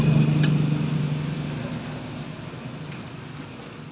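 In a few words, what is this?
vehicle engine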